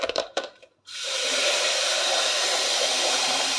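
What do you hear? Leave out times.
Water running from a tap into a plastic measuring jug: a few knocks as the jug is handled.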